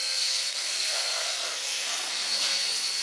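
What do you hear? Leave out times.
Silverlit Sky Blade toy RC helicopter's small electric motors and rotors running, a high-pitched whine over an airy whir.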